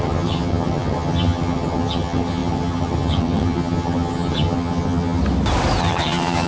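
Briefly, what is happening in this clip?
Small birds chirping in short, repeated calls over a low steady rumble.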